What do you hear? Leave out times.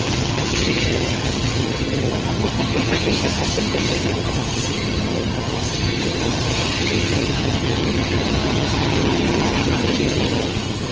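Crude-oil tank cars of a long freight train rolling past close by: a steady low rumble of steel wheels with rapid clicking as they cross the rail joints.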